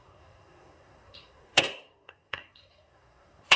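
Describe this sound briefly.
Hammer blows on a plastic seal driver, pressing a pinion bearing onto a Ford 8.8 differential pinion.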